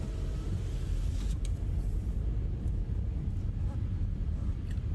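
Steady low rumble of a car driving along a narrow road, heard from inside the car: road and engine noise with a loud, churning low end.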